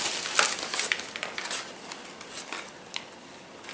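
Foil-lined paper sandwich bags crinkling as they are handled and opened, busiest in the first two seconds, then quieter with a few small ticks.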